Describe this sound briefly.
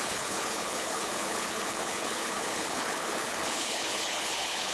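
Sawmill machinery sawing timber.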